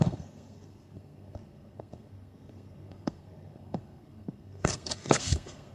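Finger or stylus tapping and rubbing on a tablet touchscreen while drawing: scattered light taps, with short scratchy rustles near the start and again about four and a half seconds in.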